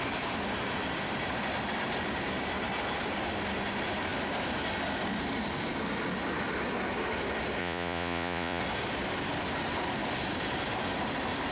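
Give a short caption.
Coal train's open-top hopper cars rolling past at a steady speed, their steel wheels on the rail making a loud, even noise.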